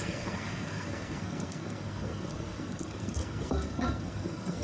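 Metal cookware clinking and knocking: a few light clinks over a steady low hiss, then two louder knocks about three and a half and four seconds in.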